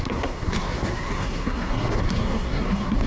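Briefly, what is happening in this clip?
Wind buffeting the microphone over the rolling rumble of a bicycle being ridden, with scattered sharp clicks and rattles from the bike and a faint steady whine.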